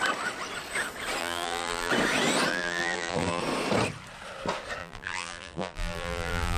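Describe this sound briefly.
Small radio-controlled cars driving on pavement: their motors whine up and down in pitch with the throttle, with scattered sharp clicks and knocks.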